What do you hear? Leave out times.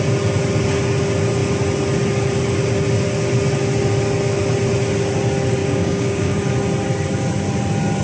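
Water-drop type wood sawdust hammer mill running under load with its discharge belt conveyor: a loud, even machine noise with a steady hum.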